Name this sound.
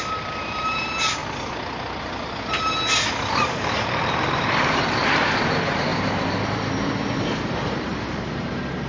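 waterfall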